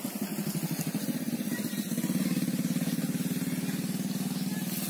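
A small engine running nearby with a rapid, even pulse, getting a little louder about two seconds in and then easing off.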